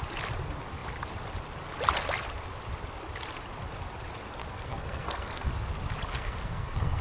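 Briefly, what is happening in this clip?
Flowing river water with wind gusting on the microphone, plus scattered small knocks and clicks.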